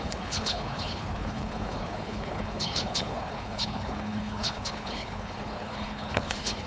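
Small songbirds chirping: short high calls in scattered clusters of two or three, over a steady low hum and a background hiss. The sound cuts off abruptly near the end.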